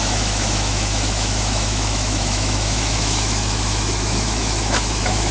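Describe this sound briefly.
Muddy stream water gushing through a freshly opened breach in a beaver dam, with an excavator's engine running steadily underneath.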